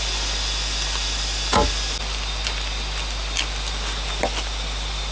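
A bamboo pole being knocked and pushed down into a hole in the ground: three short knocks, the first and loudest about one and a half seconds in, then two lighter ones about two and three seconds later, over a steady high hiss.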